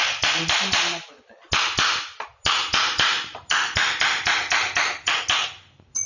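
Hammer striking a steel punch held on a German silver (nickel silver) sheet, working a pattern into the metal: sharp metallic taps in quick runs of four to six strikes, with short pauses between the runs.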